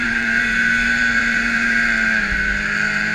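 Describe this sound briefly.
Snowmobile engine running hard under throttle while the sled ploughs through deep snow, its pitch dipping briefly a few times.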